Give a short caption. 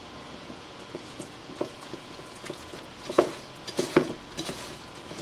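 Silicone spatula mixing thick cake batter in a glass bowl.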